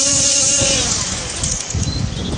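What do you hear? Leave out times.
Small two-stroke petrol engine of a large-scale FG radio-controlled car buzzing at high revs.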